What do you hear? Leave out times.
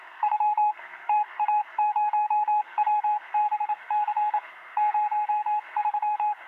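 Morse-code beeps: one steady tone keyed on and off in quick short and longer pulses, in irregular groups, over a faint radio-like hiss.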